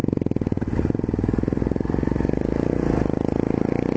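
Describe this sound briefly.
Yamaha XT660Z Ténéré's single-cylinder four-stroke engine running while the motorcycle is ridden, its note rising and falling with the throttle, over steady riding noise.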